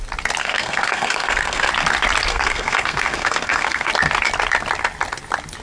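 Audience applauding for a graduate: a dense patter of many hands clapping that thins out and dies away toward the end.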